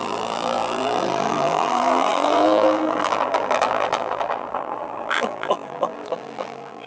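Freshly tuned Alfa Romeo Giulia's 2.0-litre four-cylinder accelerating away, its pitch rising for about three seconds, then fading as it lifts off, with a run of short sharp cracks as it goes.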